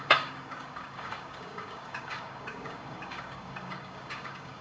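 Small plastic clicks and ticks from a toy RC tank's plastic gearbox casing being handled and its halves eased apart, with one sharp, louder click about a third of a second in.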